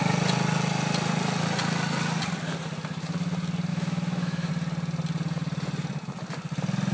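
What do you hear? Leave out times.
Small engine of a child's youth ATV running at low, throttle-limited revs as it is ridden through snow.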